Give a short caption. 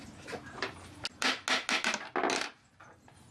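Hammer knocking wooden joints of a pine table frame together.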